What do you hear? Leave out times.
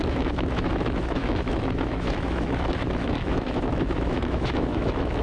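Columbia 400's turbocharged six-cylinder piston engine running steadily while the plane taxis and starts rolling down the runway, with heavy wind noise on the microphone mounted under the fuselage.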